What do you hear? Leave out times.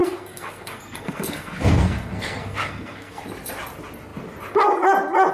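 A boxer and a Border Collie puppy play-fighting.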